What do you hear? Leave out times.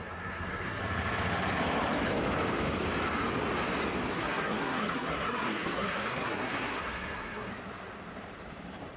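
Southern Class 377 Electrostar electric multiple unit passing through the platform at speed without stopping.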